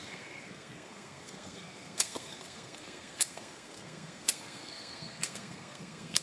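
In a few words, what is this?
clicks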